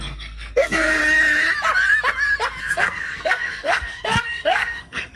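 A man laughing loudly: one long held note about a second in, then a run of short ha-ha pulses, about three a second.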